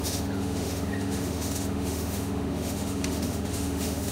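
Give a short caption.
Steady low background hum, with a few faint soft pats of hands rolling moist stuffing into small balls.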